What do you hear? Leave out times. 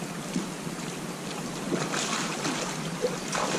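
Steady rush of river water around a wading angler.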